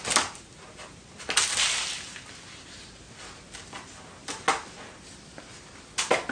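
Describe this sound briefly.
A cat digging and scratching at cat litter in a plastic litter box, in irregular bursts of scraping and rattling.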